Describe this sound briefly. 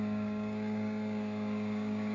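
Nissan Versa's four-cylinder engine screaming at high revs, deliberately held there in drive.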